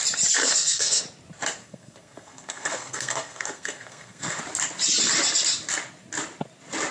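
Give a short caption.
Puppies scrabbling and skittering on a tile floor as they play.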